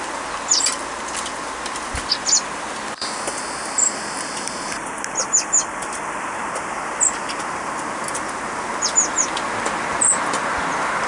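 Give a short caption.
Garden birds chirping.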